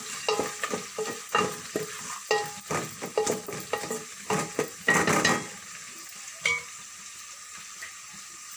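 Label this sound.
frying food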